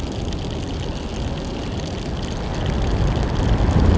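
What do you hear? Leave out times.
Wind buffeting the microphone of a high-altitude balloon's payload camera.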